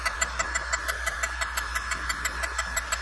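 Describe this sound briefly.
Grinding wheel making a light finishing pass on a V parallel.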